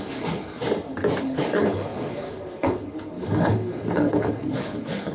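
Irregular knocks and clatter of steel bolts and rods being worked through the bolt holes of PVC pipe flanges around a butterfly valve, with one sharper knock a little over one and a half seconds in.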